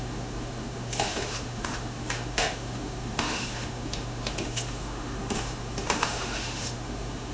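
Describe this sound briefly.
Metal fork stirring cooked jasmine rice in a stainless steel saucepan, scraping and clinking against the pan in irregular strokes.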